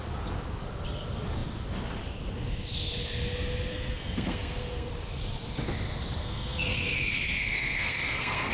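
Go-kart on track heard from an onboard camera: a steady low rumble with a thin whine partway through. Near the end comes a loud high squeal lasting about two seconds, the tyres squealing through a corner.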